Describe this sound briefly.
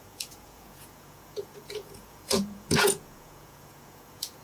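Lego-compatible plastic bricks and minifigure parts clicking and snapping together as they are pressed into place by hand: irregular sharp clicks, with a few short rustling scrapes of plastic between them.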